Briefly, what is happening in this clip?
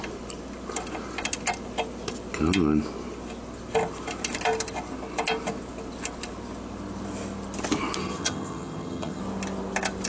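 Irregular small clicks and ticks of fingers working a wire connector onto the terminal of an illuminated rocker switch, with handling noise of the handheld camera.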